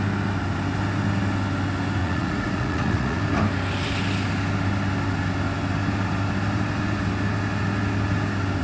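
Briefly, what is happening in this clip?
Komatsu PC200 crawler excavator's diesel engine running steadily while the machine works.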